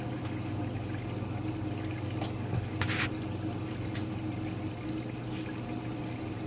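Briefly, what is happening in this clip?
Reef aquarium equipment running: a steady trickle and splash of circulating water over a constant low pump hum, with a few faint clicks.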